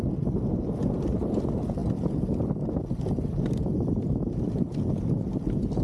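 Wind buffeting the microphone of a camera riding along with an enduro motorcycle, a steady dense rumble, with a few light ticks scattered through it.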